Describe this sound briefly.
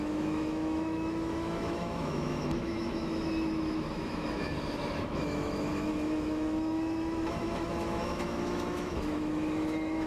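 Nissan 370Z race car's 3.7-litre V6 heard from inside the cockpit under hard acceleration, its revs climbing and falling back at each gear change.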